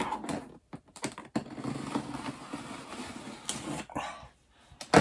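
A box-cutter knife slicing through packing tape and cardboard along the top of a shipping box: a few sharp clicks, then a ragged scraping cut lasting a couple of seconds. A short, louder sound near the end.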